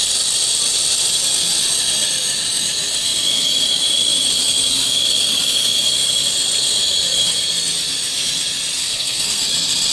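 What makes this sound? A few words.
model tractor motor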